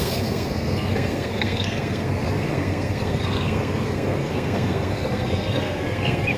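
Steady outdoor background noise with faint, scattered bird chirps, a brief sharp sound at the very start and a single click near the end.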